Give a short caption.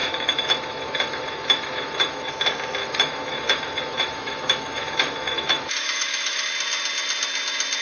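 Rivett lathe running in back gear while single-point cutting a 1.25 mm metric thread.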